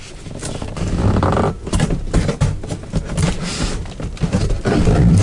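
Hands opening the top of a large cardboard box: rustling, scraping and tearing of cardboard and wrapping, growing louder near the end.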